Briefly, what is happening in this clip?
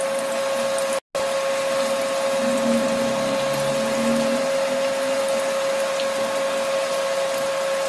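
Pakoras deep-frying in hot oil in a kadhai: a steady sizzle with a few small crackles, over a steady hum from the electric cooktop.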